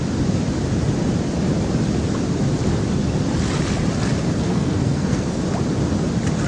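Steady rush of river water pouring over a low dam spillway, with wind buffeting the microphone. About halfway through come a few splashes of rubber boots wading through shallow water.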